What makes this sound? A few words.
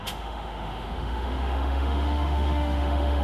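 tractor engine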